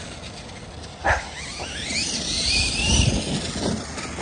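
Electric motor of a Losi King Sling RC mega truck whining, its pitch rising and falling with the throttle, with a short sharp sound about a second in.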